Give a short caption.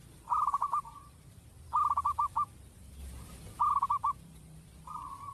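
Zebra dove (perkutut) singing.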